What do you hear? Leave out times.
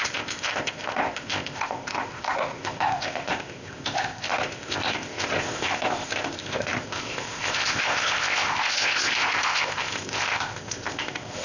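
A Doberman eating dry kibble from a stainless steel bowl: crunching, with the kibble clattering against the metal. The clatter comes in dense spells, two of them louder, with quieter gaps between.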